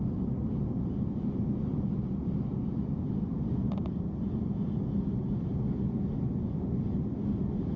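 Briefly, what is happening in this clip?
Steady cabin noise inside a TAROM Airbus A310-325 airliner in flight: an even low rumble of engines and rushing air, heard from a window seat over the wing.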